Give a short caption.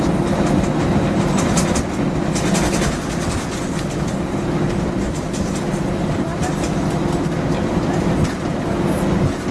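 Airbus A319 jet engines at taxi power heard inside the cabin: a steady hum with a low drone. A few brief clicks and knocks come through along the way.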